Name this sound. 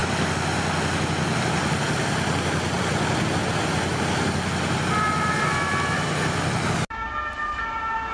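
police siren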